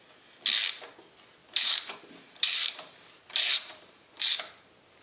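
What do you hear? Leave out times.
Hand socket ratchet clicking in short bursts as the alternator's base bolts are loosened.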